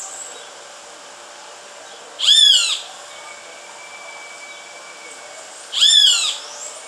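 Hawk giving two loud screaming calls about three and a half seconds apart, each about half a second long, rising and then falling in pitch.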